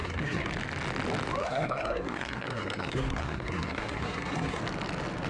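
Heavy rain pelting down in a violent storm, hissing over the water and spattering the microphone, with a low rumble underneath. A man gives a brief whooping yell about one and a half seconds in.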